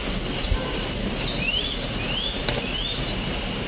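A steady low hiss, with a small bird chirping three short rising notes in the middle and a single faint click between the second and third chirps.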